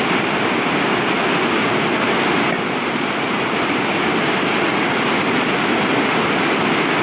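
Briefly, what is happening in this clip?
Fast mountain river rushing over stones: a steady, unbroken rush of white water.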